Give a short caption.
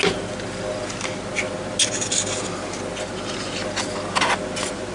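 Small wooden box and its lid handled and set down on a hard surface: scattered light knocks and taps.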